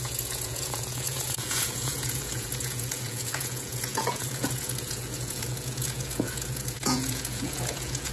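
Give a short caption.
Steamed rice going into a wok of hot oil and garlic, sizzling faintly, while a metal spatula scrapes rice out of a stainless-steel bowl and now and then clinks against the metal.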